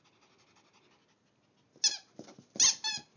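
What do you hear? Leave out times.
Petmate squeaky toy squeaked over and over as a Yorkshire terrier bites it. Faint squeaks come first.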